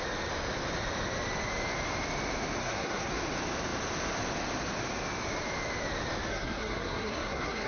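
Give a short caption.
Electric RC plane (Multiplex EasyStar) heard from on board in flight: the 2700 kV brushless motor and propeller whine, its pitch wavering slowly up and down, over heavy wind rush on the camera's microphone.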